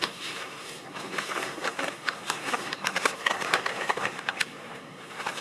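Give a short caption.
Sheets of paper being handled and folded close to a microphone.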